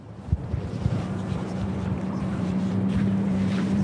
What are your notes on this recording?
Weird interference with my recording - not sure how this happened.. this recording was made as I moved around the park spaced out trying to work out where it was coming from MKH 416, Custom Preamps, H4n